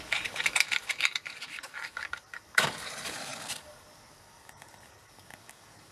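Small rattles and clicks of a matchbox and matches being handled, then a match struck about two and a half seconds in, flaring with a hiss for about a second.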